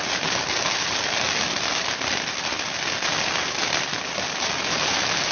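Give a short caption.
Ground fountain firework spraying sparks.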